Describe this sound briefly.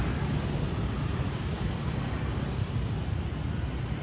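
Steady city street traffic: a continuous wash of passing vehicles with a deep, even rumble and no single event standing out.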